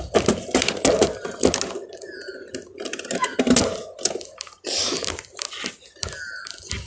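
Bicycle jolting over a bumpy grass track: irregular sharp knocks and rattles, loudest right at the start and about three and a half seconds in.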